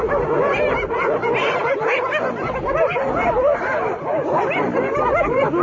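A pack of spotted hyenas calling all at once as they mob a lioness: a dense chorus of many overlapping short yelps and giggling calls, each rising and falling in pitch.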